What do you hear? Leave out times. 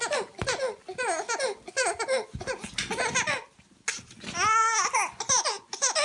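A baby laughing hysterically in repeated bursts of giggles and high squeals.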